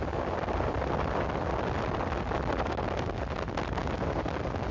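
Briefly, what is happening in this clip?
Strong wind buffeting the microphone.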